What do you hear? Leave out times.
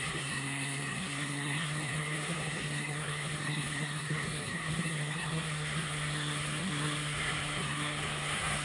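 Speedboat engine running steadily at speed while towing an inflatable ride, a constant low hum over the rush of the wake.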